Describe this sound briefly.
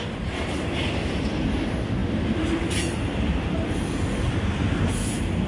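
Double-stack intermodal container train rolling past: a steady rumble of steel wheels on rail, with short sharp clicks and squeaks now and then.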